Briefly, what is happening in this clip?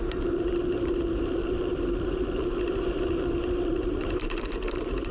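Mountain bike descending fast on asphalt: a steady rush of wind on the microphone over the hum of the tyres on the road, with scattered clicks and knocks from bumps in the surface.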